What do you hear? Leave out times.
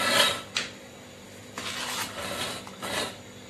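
Table knife scraping and smoothing whipped cream frosting around a cake in repeated short strokes.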